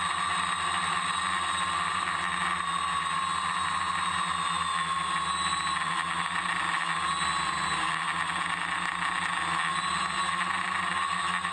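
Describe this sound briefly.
A drone's motors and propellers whirring, heard from the camera mounted on the drone itself. The high buzz is steady, and its pitch wavers slightly as the throttle shifts.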